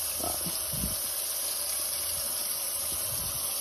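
Kitchen faucet running steadily into a stainless steel sink while a plastic spray bottle is filled with soapy water, with a couple of soft bumps around the first second.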